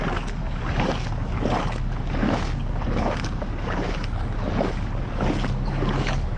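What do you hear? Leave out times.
Vehicle running in heavy rain: a steady low engine hum under a constant rush of water noise.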